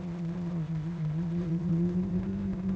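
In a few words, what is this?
drone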